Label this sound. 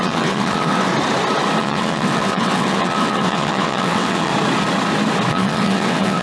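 fire engine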